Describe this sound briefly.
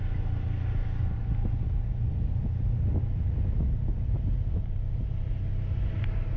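Honda CB750F's air-cooled inline-four engine running steadily while riding, its pitch drifting only a little, with wind noise on the microphone.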